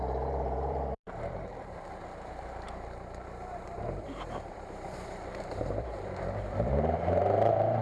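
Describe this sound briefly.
UAZ-469 off-roader's engine revving up and held at high revs as it drives through deep mud.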